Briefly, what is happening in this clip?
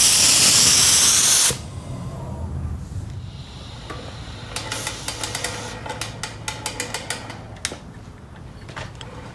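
Compressed-air paint spray gun spraying a coat of paint.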